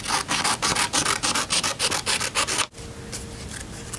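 Scissors snipping through construction paper in quick, regular cuts. They stop abruptly about three seconds in, and a few fainter snips follow.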